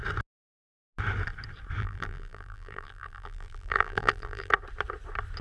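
Rustling and scraping of people moving about inside a snow cave, jackets brushing and snow being disturbed, with a cluster of sharper scrapes about three and a half to four and a half seconds in. The sound cuts out completely for a moment about half a second in.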